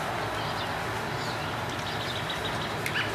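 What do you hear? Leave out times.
Outdoor background with a steady low hum and a few short bird chirps here and there.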